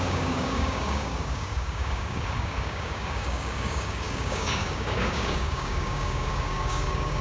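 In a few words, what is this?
garbage truck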